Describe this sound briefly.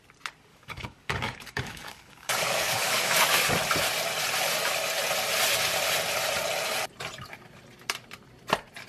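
Kitchen tap running into a stainless sink and splashing over napa cabbage in a plastic colander basin, with handling knocks and splashes between.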